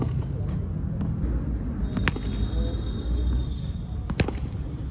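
Cricket bat striking wet tennis balls in a hitting drill: three sharp knocks about two seconds apart.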